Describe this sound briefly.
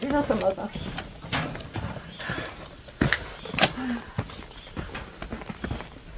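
Hikers' footsteps on metal stair treads and rock, a run of sharp, irregular clacks.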